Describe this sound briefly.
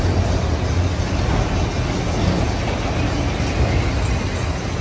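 Union Pacific freight train's autorack cars rolling past on the adjacent track: a steady rumble of steel wheels on rail.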